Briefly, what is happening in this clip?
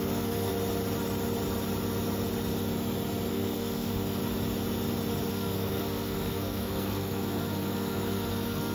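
Techno LCX 59120 CNC router engraving lettering into MDF with a V-bit: the HSD electro spindle runs steadily as the bit cuts, along with the steady hum of the Becker VTLF 250 vacuum pump holding the sheet on the vacuum table.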